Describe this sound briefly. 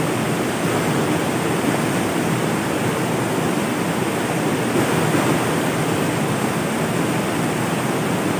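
River water flowing, a steady, even rush that does not pause or change.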